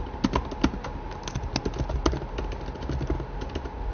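Typing on a computer keyboard: quick, irregular keystrokes, faint, as a line of code is entered.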